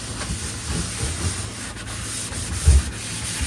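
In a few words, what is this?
water tap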